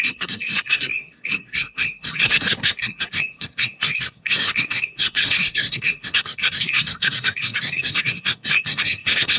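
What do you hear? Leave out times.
Bulbuls chattering in a dense, unbroken chorus of quick overlapping calls. It is a bird-trapping lure mix of noisy sooty-headed bulbul calls combined with ruby-throated bulbul.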